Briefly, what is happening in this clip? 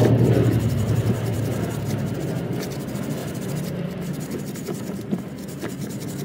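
Small wire brush scrubbing brake dust off a cast-iron brake caliper and bracket.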